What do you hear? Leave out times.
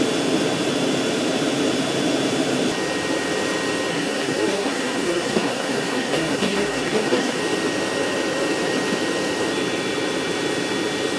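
Turbine noise from an AH-64 Apache on the ground.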